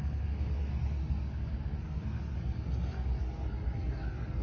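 Electric Polaris Ranger utility vehicle driving on a gravel course: a steady low rumble from its tyres rolling over rocks, with no engine sound.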